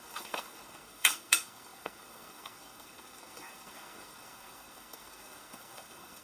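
A spanner clinking against the metal of a car's brake assembly as it is worked onto a bolt: a few light clicks, then two sharp clinks in quick succession.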